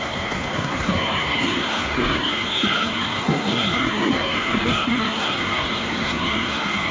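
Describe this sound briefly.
Electric livestock clippers running steadily in a whine whose pitch dips briefly many times over, trimming a dairy cow's tail hair.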